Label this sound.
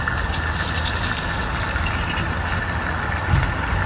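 egg cracking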